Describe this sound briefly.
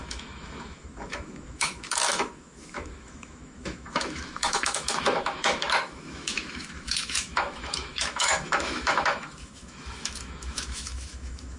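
Hand tools and small metal parts clicking and clinking on the engine in quick, irregular taps.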